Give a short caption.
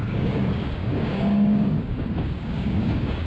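Sea-Doo Spark personal watercraft engines running hard at racing speed, the pitch rising and falling with the throttle, over a steady rush of noise.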